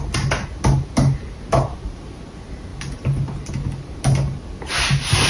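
Computer keyboard keystrokes as a serial number is typed: faint, uneven key clicks in short runs, with a soft hiss near the end.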